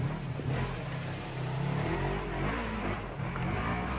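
Polaris RZR four-seat side-by-side engine revving up and down under load as it climbs over rock ledges out of a creek bed.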